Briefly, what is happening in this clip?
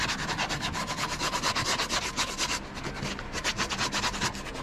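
Sandpaper rubbed by hand over a wooden knife handle.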